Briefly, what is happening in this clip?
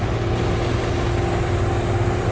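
Case sugarcane harvester running steadily while cutting and chopping cane, with the tractor alongside also running: an even engine drone with a steady held whine over it.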